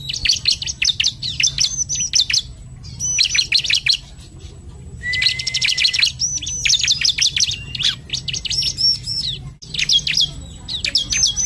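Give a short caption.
Bar-winged prinia (ciblek) singing loudly and persistently.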